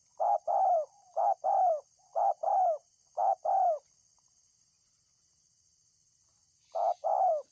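Spotted doves cooing: short two-note coos, about one pair a second for four seconds, then a pause and one more pair about seven seconds in. Near the end a noisy rustle cuts in, and a faint steady high whine runs underneath.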